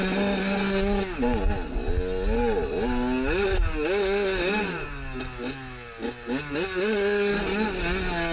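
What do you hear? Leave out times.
Off-road motorcycle engine revving in repeated short bursts, rising and falling, as the bike is worked at a standstill on a steep rocky slope, with scraping clatter.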